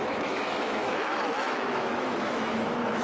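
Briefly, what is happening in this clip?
NASCAR stock cars racing on track, a loud continuous wall of V8 engine noise with no letup.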